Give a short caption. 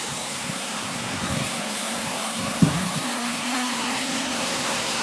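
Electric SAB Goblin 500 RC helicopter spooling up, its motor and rotor whine rising slowly in pitch and getting louder.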